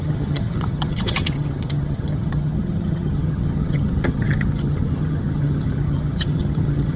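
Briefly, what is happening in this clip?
Crisp little cracks and clicks of a cooked mantis shrimp's shell being broken, peeled by hand and bitten, scattered irregularly.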